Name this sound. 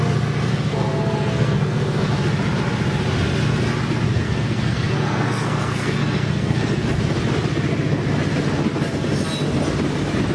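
freight train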